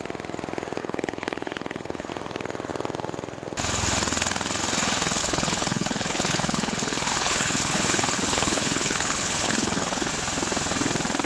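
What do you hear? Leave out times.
MV-22 Osprey tiltrotor's rotors and engines running, a rapid rhythmic beating whose character changes abruptly several times.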